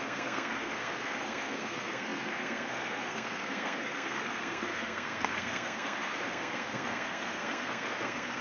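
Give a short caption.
Steady rush of flowing stream water, an even, unbroken hiss.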